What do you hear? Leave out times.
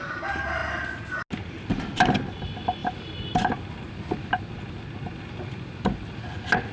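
A steel cleaver chopping a hard lump of brown sugar on a wooden chopping board.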